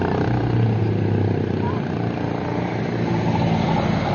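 Road traffic passing close: a motorcycle and cars go by with their engines running, and a light truck's engine grows louder near the end as it passes.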